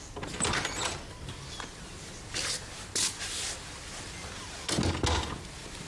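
A door being handled: latch clicks and knocks a little over half a second in, a few more clicks around two and a half to three and a half seconds in, and a heavier double knock about five seconds in, the loudest sound.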